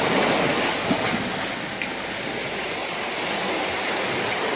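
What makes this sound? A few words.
ocean waves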